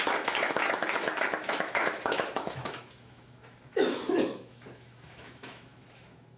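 Small classroom audience applauding for about three seconds, then fading out. A short voice sound, like a cough, follows about three and a half seconds in.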